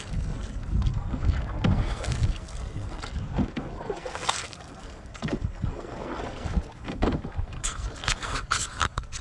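Canoe being paddled on a lake: paddle strokes splashing in the water and knocking on the hull, with a low rumble on the camera microphone and a flurry of sharper splashes near the end.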